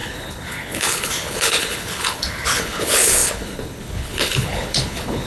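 Close-up eating sounds of polao eaten by hand: chewing and wet mouth clicks, with fingertips scraping rice grains across a steel plate. It comes as a string of short sharp clicks, with a brief hiss a little past the middle.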